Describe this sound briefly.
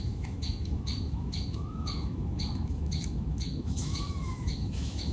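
Animal calls.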